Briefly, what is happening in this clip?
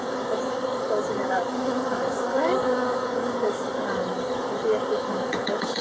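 A large colony of honeybees buzzing around an open hive: a steady hum, with single bees whining past close by, rising and falling in pitch.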